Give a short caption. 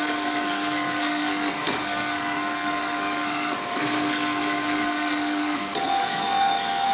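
Ultimaker 3D printer printing, its stepper motors whining at steady pitches that change with each move of the print head.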